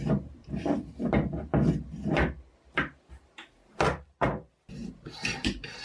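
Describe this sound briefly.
Restored Sanbri bottle corker being handled and worked: its brass jaws and steel lever click, knock and rattle against each other and the wooden tabletop. A dense run of clicks and knocks.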